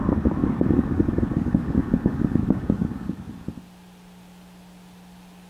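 Distant rumble and crackle of the Space Launch System rocket climbing under thrust, fading out about three and a half seconds in. A faint steady hum remains after it.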